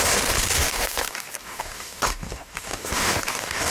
Handling and opening a large brown paper padded envelope from Amazon. Ripping the package open after handling it. Pulling out the items inside. Rustling items around. Setting items down on a desk. Crumpling the envelope.
Recorded in my studio on a Neumann TLM 103 microphone.
amazon, craft-paper, envelope, foley, handle, mailer, opening-package, packaging, paper, perforation, rip, rustle, shake, shipment, shipping-material, squish, tap, tape